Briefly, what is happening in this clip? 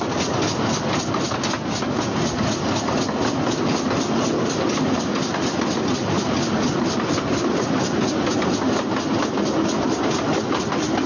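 15-inch gauge miniature steam locomotive running at speed, heard from the carriage behind: a quick even beat over the steady rattle of wheels on the track.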